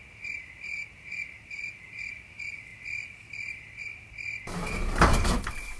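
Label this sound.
cricket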